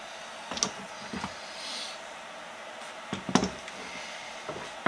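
Bar clamps being handled and tightened around a hammer's handle scales during an epoxy glue-up: a handful of short knocks and clicks of clamp parts, the loudest about three and a half seconds in, over a faint steady hum.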